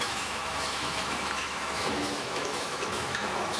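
A food packaging machine running, a steady mechanical noise with faint clicks from its conveyor and wrapping mechanism.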